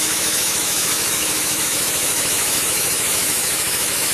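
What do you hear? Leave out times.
Circular saw table running steadily on its motor while the blade rips lengthwise through a squared timber beam.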